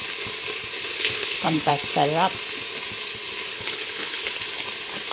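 Sliced green beans and carrots sizzling in hot oil in a stainless steel pot as they are stir-fried: a steady frying hiss, with a few faint clicks later on.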